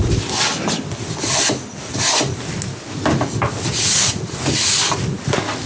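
Wooden boards sliding and rubbing against each other and the bench top as they are pushed into position by hand: several soft swishes with a few light knocks.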